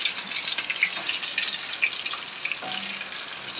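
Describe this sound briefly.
Battered chicken pakoda deep-frying in hot oil in a kadai: a steady sizzle full of small crackling pops.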